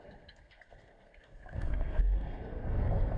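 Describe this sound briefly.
Muffled water sloshing and gurgling around a submerged action camera as a swimmer moves through the water.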